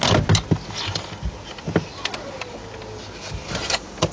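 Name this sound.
plastic trim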